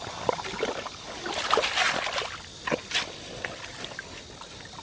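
Wet tidal mud squelching and sloshing as a gloved hand digs into a water-filled hole, with a burst of sharp wet crackles and clicks about halfway through, then quieter small ticks.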